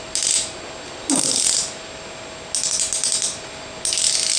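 Magnetic brake adjustment dial on a baitcasting reel's side plate, turned by hand and clicking through its detents in several short runs, one a quick string of clicks.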